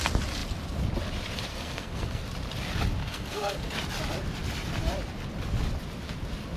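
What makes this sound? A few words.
outdoor ambience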